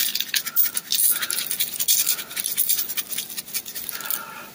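Adobo seasoning shaken from a shaker bottle over raw pork chops: faint, quick, irregular scratchy shakes that stop shortly before the end.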